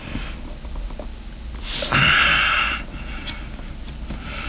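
A person breathes out in a short sigh about two seconds in, over faint clicks and scratches of fingers picking tape off a cardboard game box.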